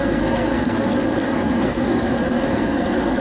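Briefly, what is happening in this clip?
Steady low hum of workshop machinery running, with a few faint light scratches as a small brush spreads glue on a sneaker's rubber sole.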